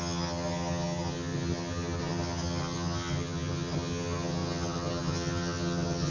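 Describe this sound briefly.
Small modified 90cc youth quad engine at race throttle, its pitch climbing and falling again and again as it revs up and eases off.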